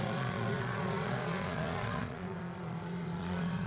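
Pickup truck engine running hard at high revs as it drags a weight-transfer pulling sled. About halfway through, the sound drops slightly and the hiss above it falls away, while the engine keeps pulling.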